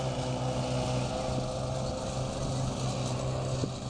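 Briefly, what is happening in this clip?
Small four-wheeler (ATV) engine running at a steady pitch, with a hiss over it.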